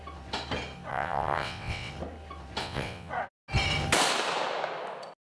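A scuffle between people, with shouts, grunts and repeated knocks and thuds. About three and a half seconds in comes a loud sharp crash that rings and decays for about a second, then the sound cuts off.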